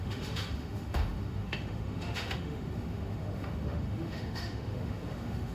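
A few light clinks and knocks of dishes and utensils, the sharpest about a second in, over a steady low background hum.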